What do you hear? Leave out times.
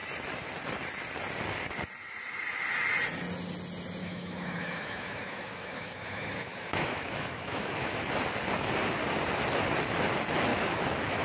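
Plasma arc of a CNC plasma cutter cutting steel plate: a loud, steady hiss with crackling.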